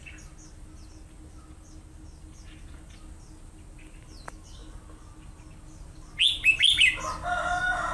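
Red-whiskered bulbul singing: faint chirps, then three loud, sharp falling notes about two-thirds of the way in. A rooster crows right after, a lower, drawn-out call lasting about two seconds.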